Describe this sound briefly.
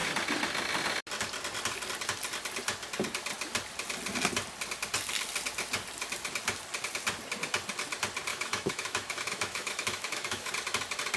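A bamboo water wheel turning in a stream, with water splashing and the wheel clattering in a dense, steady crackle.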